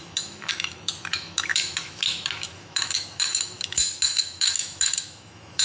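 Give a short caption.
A metal spoon clinking and scraping against glass bowls while ketchup is scraped out of a small glass bowl onto meat.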